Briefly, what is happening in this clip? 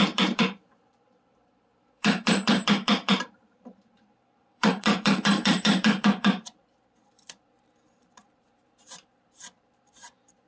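Steel carving gouge being struck with quick hammer taps as it cuts chips out of the bowl of a wooden spoon blank: three runs of about six to nine rapid taps with a slight metallic ring.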